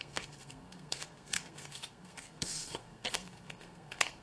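Dollar bills being handled and stuffed into clear plastic envelopes. A series of short, crisp paper flicks and rustles, with a longer rustle about two and a half seconds in.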